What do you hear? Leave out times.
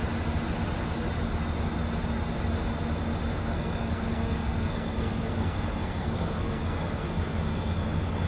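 Steady, even drone of a bus's engine and tyres on the highway, heard from inside the cabin.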